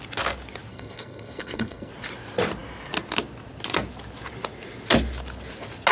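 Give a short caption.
Trading-card pack and cards being handled: scattered crinkles and light clicks.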